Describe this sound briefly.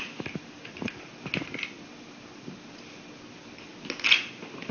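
Large plastic toy building blocks clacking as they are handled and knocked together, in scattered sharp clicks.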